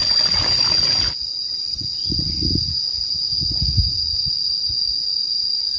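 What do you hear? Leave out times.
Steady high-pitched insect drone, one unbroken tone.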